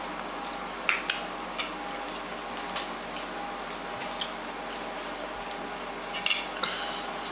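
A metal fork clinking and scraping against a dinner plate, a few times about half a second in and again later, over a steady background hum.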